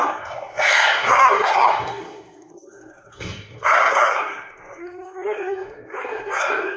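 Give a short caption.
Dogs barking in a shelter kennel: a short burst.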